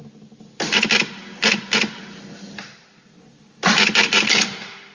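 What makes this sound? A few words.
pinball machine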